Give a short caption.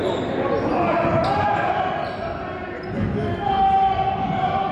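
Live sound of a basketball game in a gym: the ball bouncing on the hardwood court, with squeaks and the voices of players and crowd in a large hall.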